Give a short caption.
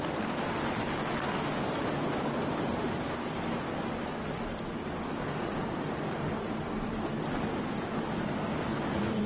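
Sea surf washing in over a pebble and boulder shore.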